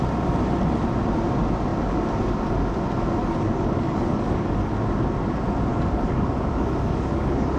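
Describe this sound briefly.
Car cabin noise while driving: a steady engine and road rumble heard from inside the car.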